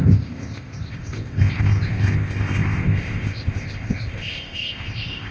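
Small birds chirping over and over in quick short notes, with a low steady engine hum coming in for a couple of seconds from about one and a half seconds in.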